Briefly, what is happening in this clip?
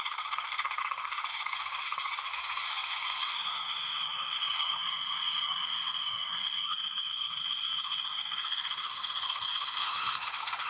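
DCC sound-fitted Class 20 model diesel locomotive running on the track, its sound decoder playing a diesel engine with a high whistle that slowly wavers in pitch.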